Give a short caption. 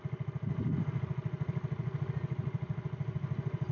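Small motorcycle engine idling with a fast, even putter.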